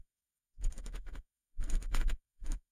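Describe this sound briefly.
Computer keyboard typing.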